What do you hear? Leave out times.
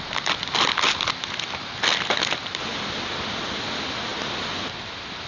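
Crinkling and tearing of a plastic instant-ramen packet.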